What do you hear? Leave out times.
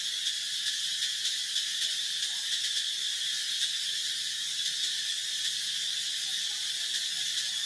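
Steady insect chorus: an unbroken high-pitched drone that neither rises nor falls.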